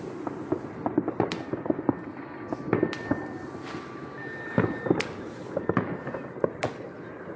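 Many fireworks going off across a city, with irregular overlapping bangs and pops over a constant crackle.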